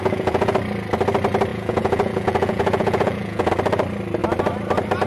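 Motorcycle engine revved off-camera in rapid, repeated throttle blips, a fast pulsing that drops off briefly a few times.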